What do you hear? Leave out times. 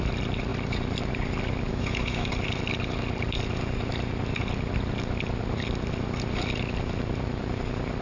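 Paddling a sea kayak: paddle blades dipping and small irregular splashes of water against the hull over a steady low rumble.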